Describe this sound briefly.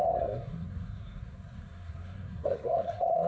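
Spotted dove cooing.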